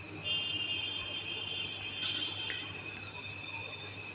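Crickets trilling steadily in the background, several high continuous tones, with a faint low hum underneath.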